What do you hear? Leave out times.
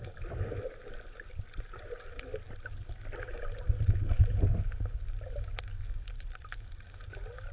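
Underwater sound heard from a moving camera.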